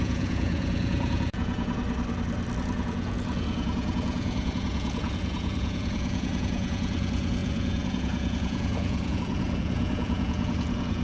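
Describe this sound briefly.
Small outboard motor running steadily at low trolling speed, pushing the boat.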